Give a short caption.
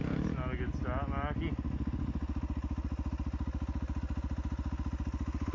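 Dirt bike engine heard up close from the rider's own bike, running continuously on a trail ride and revving up and down with the throttle.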